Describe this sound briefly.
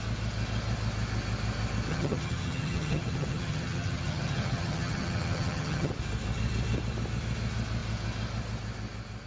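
1938 Ford barrel-nose pickup's 302 Windsor V8 idling steadily.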